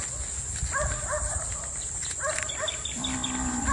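Animal calls: short pitched calls, repeated in pairs about once a second, then one longer, lower call near the end, over footsteps on a dirt path.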